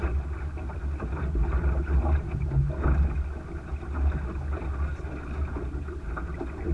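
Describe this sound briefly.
Wind buffeting the microphone of a camera mounted on a Thistle sailing dinghy under sail, with water rushing along the hull.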